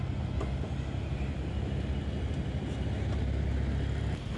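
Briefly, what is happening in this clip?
Road traffic: cars and a bus passing on a wide road.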